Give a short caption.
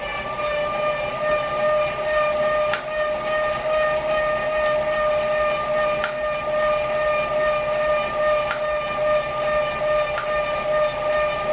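Wahoo Kickr smart trainer's flywheel running at steady speed with a loud whine and overtones, and a few faint clicks.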